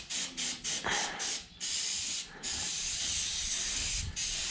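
Rapid pulsing hiss, about five pulses a second, that turns into a steady spraying hiss about two seconds in, with a brief break, as grease is put onto a bearing race.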